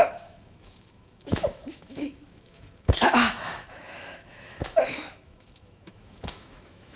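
A woman sobbing in sharp, gasping breaths, about five of them spaced a second or so apart.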